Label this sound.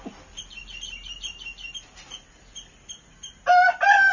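rooster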